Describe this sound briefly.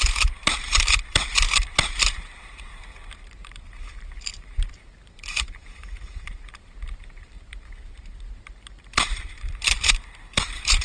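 Shotgun firing.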